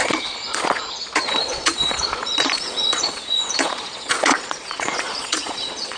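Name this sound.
footsteps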